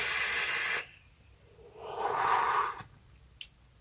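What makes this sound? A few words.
vape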